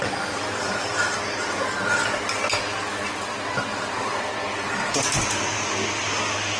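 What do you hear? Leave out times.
Metal ladle stirring thick rice-and-milk kheer in a metal pot, clinking and scraping against the pot's sides in irregular sharp knocks, over a steady low hum. The stirring is kept up so the ground rice does not form lumps.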